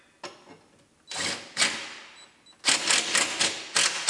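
Cordless impact driver sinking a self-tapping screw through an aluminium firewall guard into a UTV's steel frame. It starts with short spins, then from about three seconds in comes a rapid hammering rattle as the impact mechanism kicks in and the screw seats.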